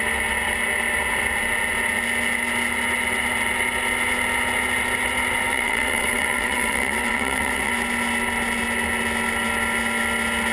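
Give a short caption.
Snowmobile engine running at a steady cruising speed.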